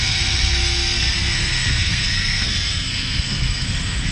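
Baitcasting fishing reel cranked steadily as a hooked fish is wound in, giving a continuous whirring whine that cuts off suddenly near the end.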